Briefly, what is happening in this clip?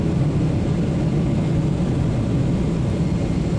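Steady loud rumble heard inside the cabin of a Boeing 777-300ER during its landing rollout on the runway, engine and rolling noise with no sudden changes.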